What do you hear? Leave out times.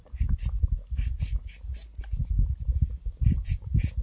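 Irregular clicking and scraping, with low thumps in between.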